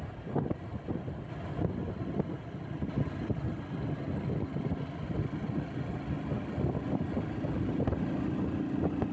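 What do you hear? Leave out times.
On-board sound of a motorcycle being ridden: the engine running under way with wind rushing over the microphone.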